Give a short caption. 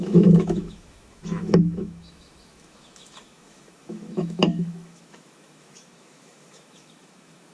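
Four short wordless vocal sounds of enjoyment from a man chewing a mouthful of fish and chips, with a few faint clicks of a fork against the plate.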